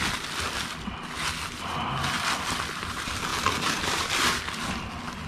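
Plastic courier pouch crinkling and rustling irregularly as it is opened by hand and a small cardboard box is pulled out of it.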